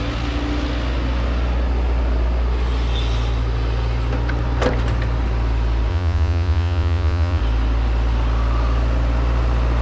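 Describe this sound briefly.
An excavator's diesel engine running steadily.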